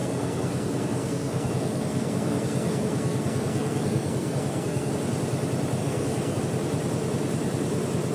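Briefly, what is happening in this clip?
Richpeace multi-head embroidery machine running, its needles stitching in a fast, even, steady rhythm.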